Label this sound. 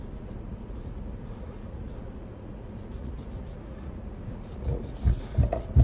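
rag scrubbing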